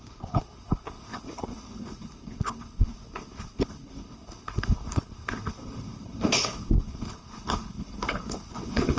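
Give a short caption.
Plastic tool scraping and picking at pressed eyeshadow in a makeup palette, a light scratchy sound broken by a few sharp clicks and taps.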